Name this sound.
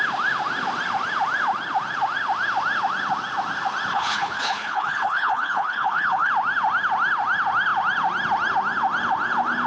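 fire truck siren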